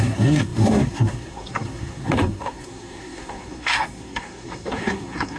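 A sheet-metal base plate being set down and shifted into place on a van floor: scraping and knocking in the first second, a heavier knock a little over two seconds in, a sharp metallic clank about four seconds in, then a few light clicks.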